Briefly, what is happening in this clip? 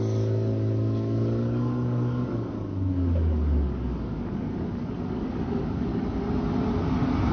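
Engine of a laden small pickup truck labouring up a steep grade in low gear.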